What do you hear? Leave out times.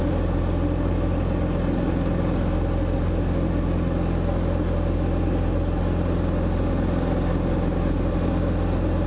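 A single-engine Diamond trainer's piston engine and propeller running steadily at takeoff and climb power as the plane lifts off and climbs out. The result is a constant, unchanging drone heard from inside the cockpit.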